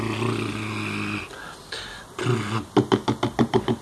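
A man's voice imitating a vehicle for a toy police van: a long, low, engine-like growl held for about a second and a half, then, after a pause, a rapid string of short voiced beats, about seven a second, toward the end.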